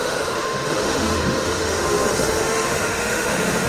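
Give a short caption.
Large diesel engines of heavy Caterpillar wheel loaders running steadily with a deep drone.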